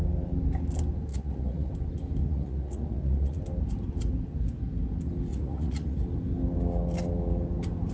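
Pages of a hardcover book being fanned and flipped, a quick irregular string of paper flicks and snaps, over a low steady hum.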